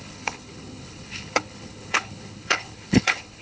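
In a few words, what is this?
bamboo chopping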